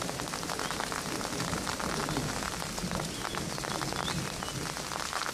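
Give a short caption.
Rain falling, with many close, sharp drop hits on a hard surface.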